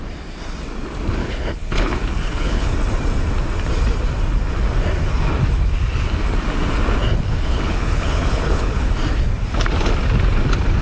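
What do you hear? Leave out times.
Wind rushing over the microphone of a mountain bike riding downhill, mixed with the rolling noise of knobby tyres on a dirt and gravel trail.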